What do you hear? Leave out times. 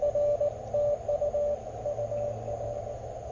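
Elecraft KX3 transceiver sounding Morse code (CW) beeps over a steady hiss of receiver noise.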